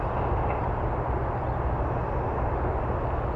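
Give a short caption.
Steady rushing wind noise on the microphone.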